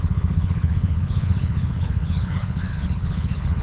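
Wind buffeting the microphone as a steady low rumble, with faint bird calls above it.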